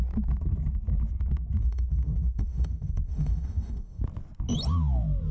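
Rumbling, knocking handling noise on the camera's microphone as the camera is moved and covered. About four and a half seconds in, a whine falls quickly in pitch.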